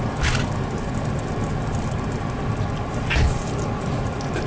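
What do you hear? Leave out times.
Chicken curry sizzling and simmering in a frying pan as liquid is poured in, with a few sharp clinks of a utensil against the pan.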